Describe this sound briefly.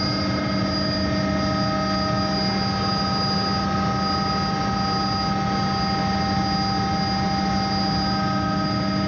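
Helicopter in steady cruise flight heard from inside the cabin: a loud, constant rush of engine and rotor noise with several steady whining tones, one of them high.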